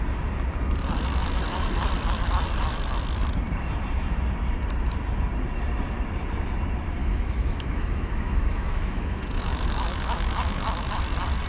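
Okuma Classic XT level-wind fishing reel being cranked against a hooked catfish, its gears whirring in two spells of a few seconds, about half a second in and again near the end. A steady low rumble runs underneath.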